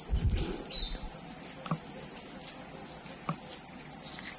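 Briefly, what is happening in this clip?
Steady high-pitched insect chorus.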